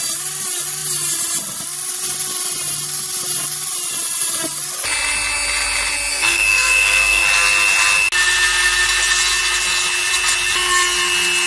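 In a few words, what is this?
power tool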